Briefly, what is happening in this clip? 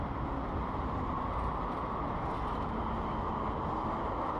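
Steady rush of riding wind on a bicycle-mounted camera's microphone, mixed with the noise of surrounding city street traffic.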